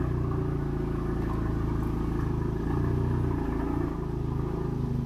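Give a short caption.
Audi sedan's engine idling steadily as the car creeps slowly.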